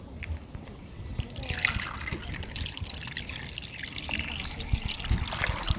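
Water pouring and trickling, starting about one and a half seconds in and running on with small splashes.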